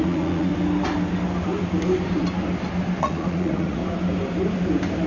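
Dining-room sound: a steady low hum with faint background voices, and a few light clicks and clinks of a steel spoon against a steel serving bowl as biryani is served out, one clink ringing briefly about three seconds in.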